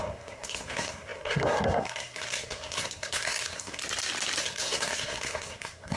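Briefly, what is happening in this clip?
Hard drive packaging being handled.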